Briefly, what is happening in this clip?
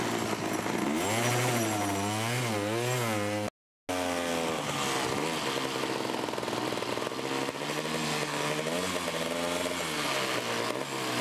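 ATV (four-wheeler) engine running while being ridden, its pitch rising and falling again and again with the throttle.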